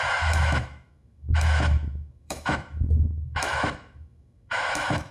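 JR8 1010BT car radio's FM tuner seeking between stations: about five short bursts of static hiss through its speaker, each starting with a click and cut off by muting in between, as it steps through the band without locking onto a station.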